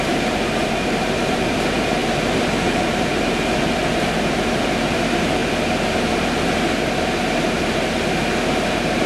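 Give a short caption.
Cabin noise of a 2011 Orion VII diesel-electric hybrid city bus under way: steady drivetrain hum with road and tyre noise and a thin, steady high whine.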